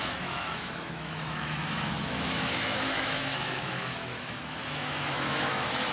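Race cars running at speed on an oval track, passing close by one after another. The engine sound swells with each pass.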